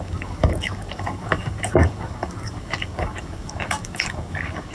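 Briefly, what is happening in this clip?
Close-miked eating sounds of fried chicken eaten by hand: chewing and biting.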